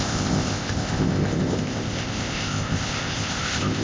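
Kubota L5018 tractor's diesel engine running steadily under load, driving a rear-mounted rotary straw slasher through dry rice stubble, the engine mixed with the rush of the cutter.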